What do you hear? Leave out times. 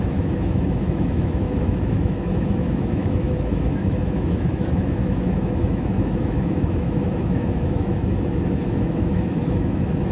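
Steady cabin noise of an Airbus A321 descending on final approach, heard from inside the cabin: a low rumble of the engines and airflow with a steady mid-pitched hum.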